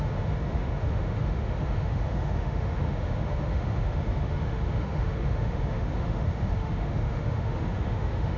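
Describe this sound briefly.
Steady low road rumble of tyres and engine heard from inside a vehicle's cabin while cruising at highway speed, with a faint steady tone running through it.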